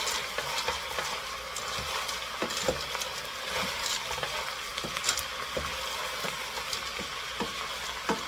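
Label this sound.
stirring pot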